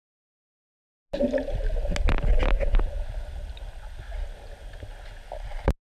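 Muffled water sloshing and rumbling, as heard by a camera underwater. It starts suddenly about a second in, has several sharp knocks soon after, and ends in a click shortly before the end.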